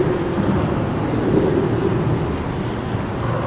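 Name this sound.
traffic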